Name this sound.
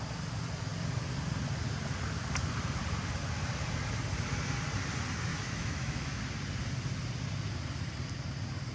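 background noise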